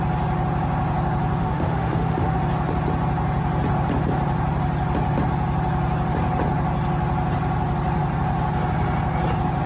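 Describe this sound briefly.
An engine or motor running steadily with a constant hum.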